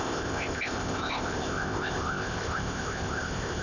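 A chorus of small animal calls from the riverbank: short chirps repeating about four times a second over a thin, steady, high whine.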